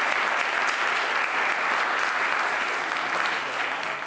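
Audience applauding: a dense, steady round of clapping that begins to tail off near the end.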